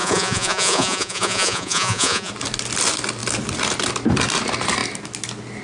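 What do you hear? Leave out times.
Plastic wrapping on a trading-card hanger box and pack being torn open and crinkled by hand.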